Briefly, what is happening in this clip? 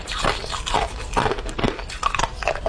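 Clear hard ice being bitten and crunched between the teeth, close to a clip-on microphone: a fast, irregular run of sharp cracks and crunches as the pieces are chewed up.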